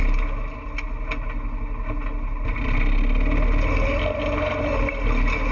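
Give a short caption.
Off-road vehicle's engine running while driving slowly.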